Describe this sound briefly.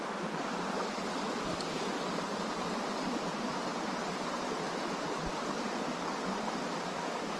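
Small stream running over rocks in a riffle: a steady wash of moving water.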